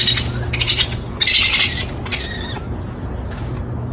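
Baby raccoons crying with high-pitched chittering calls, several short bursts over the first two and a half seconds.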